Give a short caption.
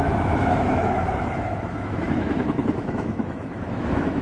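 CSX intermodal freight train passing at speed. The diesel locomotives' engines drone as they go by.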